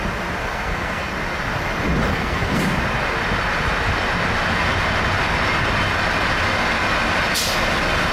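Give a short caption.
A train running through the station.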